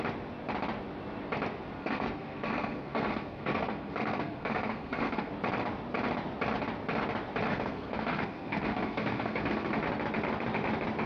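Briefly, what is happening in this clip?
ZB1100A sheet-feeding paper bag tube forming machine running.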